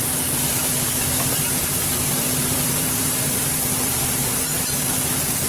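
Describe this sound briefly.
Bean sprouts sizzling on a hot teppanyaki steel griddle, a loud steady hiss as they steam, with a few light clicks of the metal spatulas tossing them and a steady low hum underneath.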